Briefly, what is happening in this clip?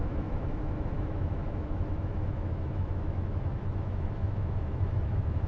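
Sonified space radio emissions presented as the sound of Jupiter's moon Callisto, radio waves converted into audible sound.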